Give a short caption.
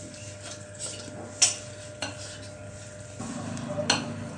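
A spatula stirring a wet batter of ground Oreo biscuits and milk in a glass mixing bowl: a soft, continuous scraping and sloshing, with a few sharp knocks of the spatula against the glass.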